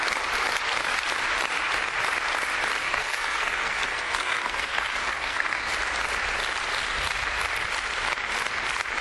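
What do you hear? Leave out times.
A group of people applauding, dense continuous clapping that holds steady throughout.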